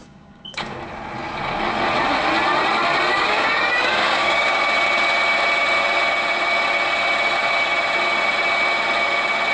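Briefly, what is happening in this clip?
Small metal lathe running with a steady whine as it turns a silver steel shaft.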